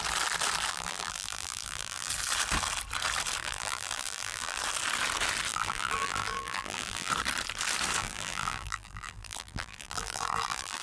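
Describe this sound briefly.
Plastic Oreo cookie packaging crinkling and tearing in on-and-off bouts as packs are pulled open by hand.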